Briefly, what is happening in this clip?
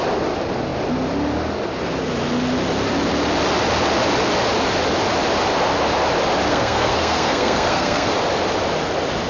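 Car engine driven hard through an autocross cone course, rising and falling in pitch as it accelerates and slows between cones, under heavy wind and road noise on the camera's microphone.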